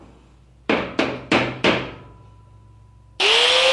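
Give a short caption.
Six short metallic clanks.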